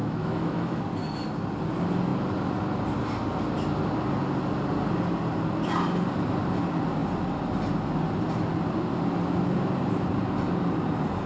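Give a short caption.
Diesel engine of a Mercedes-Benz Citaro C2 city bus idling at a stop, a steady low hum.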